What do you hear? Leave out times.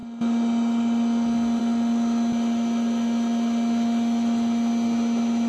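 Hot-air plastic welding gun running, a steady electric hum from its blower as it melts ABS filler rod into a crack.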